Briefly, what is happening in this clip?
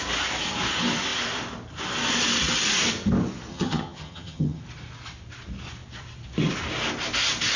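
Dried drywall joint compound being hand-sanded for the finish sanding.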